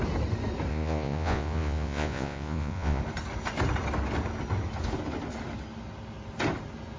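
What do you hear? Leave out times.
McNeilus rear-loader garbage truck running at a recycling pickup, its diesel engine driving the hydraulic packer, with many sharp knocks and clattering as recycling carts are emptied into the hopper.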